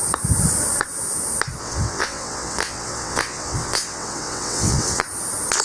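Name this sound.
taps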